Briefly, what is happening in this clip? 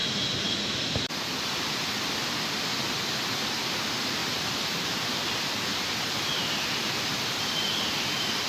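Steady rush of a forest river, with a few short, falling bird chirps now and then.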